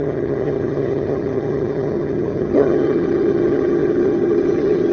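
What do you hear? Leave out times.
Heng Long M41A3 Bulldog 1/16-scale RC tank driving, with a steady electric whine.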